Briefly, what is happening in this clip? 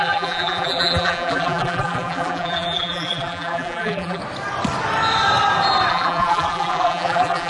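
Busy indoor volleyball hall: many voices of players and spectators overlapping, with volleyballs being hit and bouncing on the courts and short high-pitched squeaks cutting through, all echoing in the large hall.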